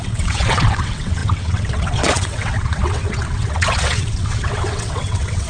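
Shallow water sloshing and splashing as people wade and grope by hand along a grassy channel bank, with short sharp splashes and rustles, the strongest about two seconds in, over a steady low rumble.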